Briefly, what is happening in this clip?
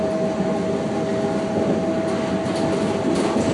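SNCF Z 5300 electric multiple unit running at steady speed, heard from inside the carriage: a steady rumble of the running gear with a constant high hum and a few light clicks and rattles.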